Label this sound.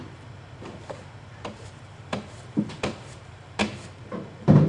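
knocking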